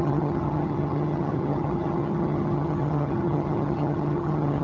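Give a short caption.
Steady cabin drone of a Boeing 737-800 climbing after takeoff: its CFM56-7B turbofan engines and the rush of air along the fuselage, heard inside the cabin as an even roar with a constant low hum.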